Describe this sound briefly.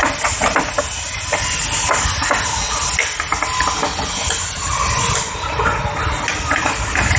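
Socket wrench on a long extension bar working on the engine mount bolts of a Volkswagen Polo: scattered, irregular metallic clicks and clinks, a few in quick little clusters.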